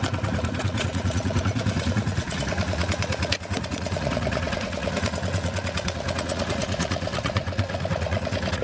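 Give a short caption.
Fishing boat's engine running steadily, with an even, rapid chugging pulse.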